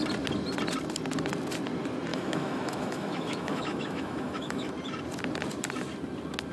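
Car driving slowly in town traffic, heard from inside the car: steady low road and engine noise with scattered sharp clicks.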